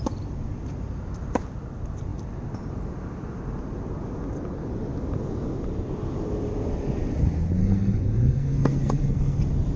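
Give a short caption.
Tennis racquets striking balls during serving practice: a few sharp pops.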